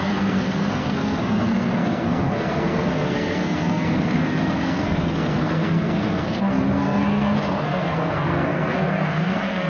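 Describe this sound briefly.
Several banger racing cars' engines running hard together, their pitch rising and falling as they rev through the pack.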